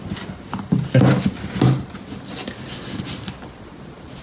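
Fiddling with a satin ribbon and a small card on a cardboard gift box: faint rustling and scratching, with two sharp taps about a second and two seconds in.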